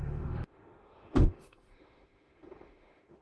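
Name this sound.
thump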